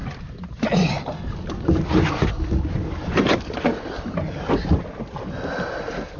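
A large alligator being hauled by rope over the gunwale and onto the deck of a small boat: irregular thumps, knocks and scraping against the hull.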